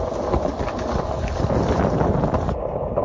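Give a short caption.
Skateboard wheels rolling over concrete, broken by sharp clacks of the board popping and landing.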